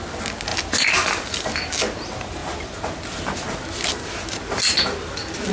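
A fresh orange being peeled by hand: soft tearing and crackling of the peel, with a louder rip about a second in and a short sharp snap near the end.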